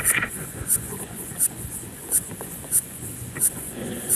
Zarasai, Lithuania, lake Zarasas underwater
Hydrophone listening in lake Zarasas.
Zarasų rajono savivaldybė, Utenos apskritis, Lietuva